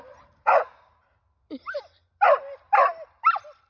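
Young dog barking at dogs beyond the fence: a run of about seven sharp barks and yips, some higher with a pitch that rises and falls.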